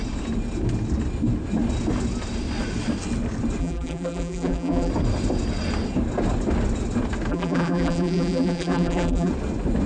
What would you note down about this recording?
Night-journey on the train 601Л from L'viv to Chop, platskartny (3rd class bunks), binaural recording.